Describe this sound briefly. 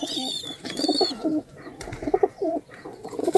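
Domestic pigeons cooing.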